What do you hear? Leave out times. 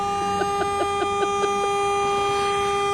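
Car horn sounding in long, steady blasts as a dog in the driver's seat leans on the steering wheel: a few soft knocks.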